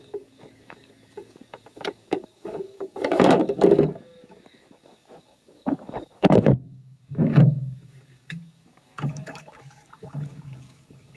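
Holstein bull calves shuffling and bumping about on a livestock trailer, making irregular knocks, thumps and rattles. The loudest are a cluster about three seconds in and two more about six and seven seconds in.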